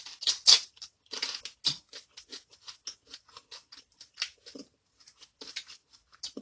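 Eating sounds of a boiled head-on shrimp being peeled by hand and chewed: irregular small crackles of shell and wet mouth clicks, several a second.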